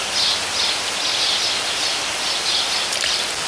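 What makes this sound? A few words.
ambience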